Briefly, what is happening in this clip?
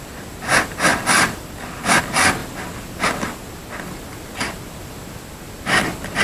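Cordless drill with a dowel-setting tool driving a drywall dowel into the wall in short bursts. It gives a series of brief sharp clicks and knocks.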